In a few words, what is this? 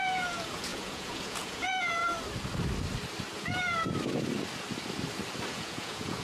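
cat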